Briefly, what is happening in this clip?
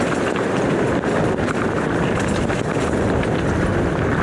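Mountain bike descending a rocky, loose singletrack: tyres on stones and gravel, the bike rattling with many sharp knocks over the bumps, under wind noise on the microphone.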